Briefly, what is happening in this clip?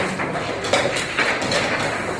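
Wooden chess pieces set down on the board and chess clock buttons pressed in a fast blitz game: irregular knocks and taps over steady room noise.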